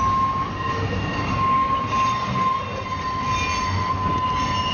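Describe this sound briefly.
Double-stack container train rolling past, its steel wheels squealing on the rails in long held tones, several at once, that fade in and out over the steady rumble of the cars.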